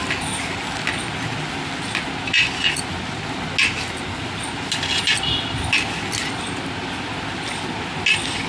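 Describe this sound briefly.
A hand mixing sattu flour with chopped onion in a steel plate, its bangles clinking against each other and the plate: irregular sharp clinks, some in quick pairs or clusters, over a steady background hiss.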